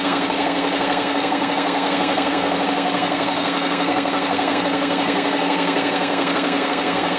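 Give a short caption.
Barudan multi-needle commercial embroidery machine running steadily as it stitches a logo onto a cap held in its cap frame.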